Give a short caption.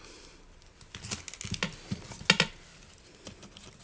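Cardstock pieces of a pop-up card rustling and lightly tapping as they are handled and the card is turned over.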